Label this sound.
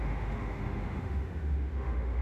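crane engine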